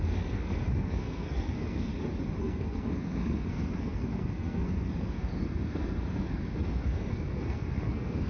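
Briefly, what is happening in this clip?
Slow-moving mixed freight train's cars rolling past: a steady rumble of steel wheels on the rails.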